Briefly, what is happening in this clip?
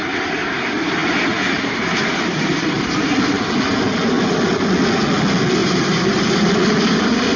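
Air New Zealand Boeing 787-9's Rolls-Royce Trent 1000 jet engines on final approach, passing low overhead.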